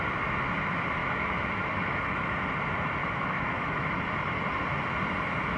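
Boeing 737's twin turbofan engines running at taxi idle: a steady hiss with a whine in it.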